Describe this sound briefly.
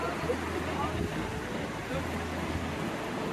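Steady rushing of the Urubamba River's white-water rapids, a continuous even roar of water over rocks.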